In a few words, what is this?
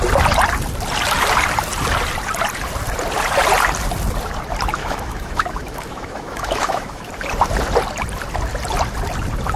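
water lapping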